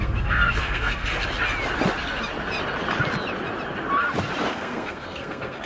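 A crowd of birds calling: many short, high cries and chirps that overlap irregularly, over a steady hiss that slowly fades.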